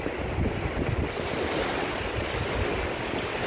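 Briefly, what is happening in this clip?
Ocean surf washing steadily onto a beach, with wind buffeting the microphone.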